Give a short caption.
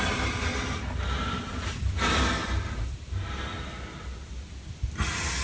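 A person breathing heavily close to the microphone.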